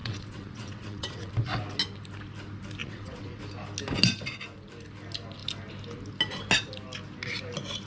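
Metal forks and spoons clinking and scraping against plates during a meal, a scatter of irregular clicks over a low steady hum.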